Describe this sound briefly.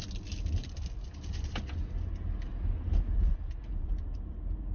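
Steady low rumble of a vehicle being driven on the road.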